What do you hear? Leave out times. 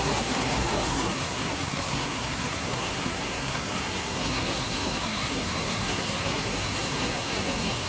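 Pull-type John Deere 360 combine harvester threshing: its drum, shakers, sieves, belts and fan running with a steady, dense mechanical clatter and rush.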